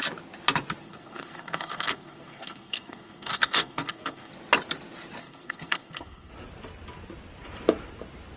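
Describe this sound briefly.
Aluminium mess tin and its lid clinking and knocking as they are handled and set down on a wooden cutting board: a series of sharp metallic clicks.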